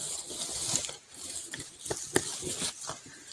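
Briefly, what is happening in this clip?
Komodo dragon swallowing a goat carcass whole, giving faint, irregular crunching, tearing and crackling noises as it gulps and jerks the body down.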